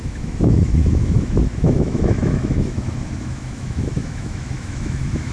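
Wind buffeting a phone microphone: an uneven low rumble in gusts, strongest for a couple of seconds near the start and then easing.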